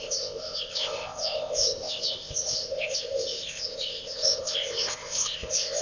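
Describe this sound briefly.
Many small birds chirping continuously, with a lower, softer call repeated in quick runs underneath.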